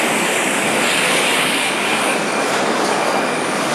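Steady machinery noise of an automated car body-shop line, with robots at work, and a hiss rising over it for the first two seconds or so.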